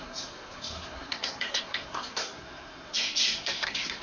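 Light, irregular clicks and taps of small objects being handled on a workbench, sparse at first and coming thicker with some rustling from about three seconds in.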